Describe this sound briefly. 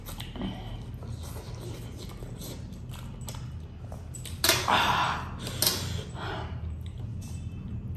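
Close-up eating sounds: a man slurping and chewing spicy instant noodles, with small clinks from his fork and metal jewellery against a steel plate, over a steady low hum.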